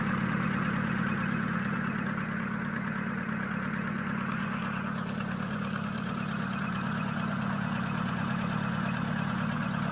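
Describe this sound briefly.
Mitsubishi Pajero's 4M40 four-cylinder diesel engine idling steadily.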